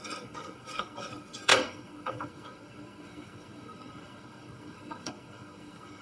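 Screwdriver driving a screw into a steel computer case, giving scattered small metal clicks and ticks, with one sharper click about one and a half seconds in.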